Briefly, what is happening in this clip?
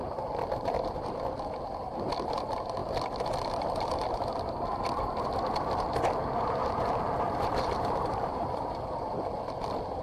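A vehicle rolling down a gravel dirt road.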